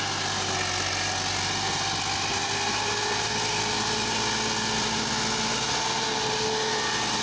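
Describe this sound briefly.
Massey Ferguson 360 tractor's three-cylinder diesel engine running steadily under load, pulling a heavily loaded trolley through soft sandy ground.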